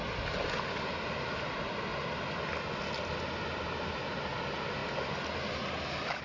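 Steady rushing background noise with a faint hum through it. A hooked fish splashes at the water's surface near the end.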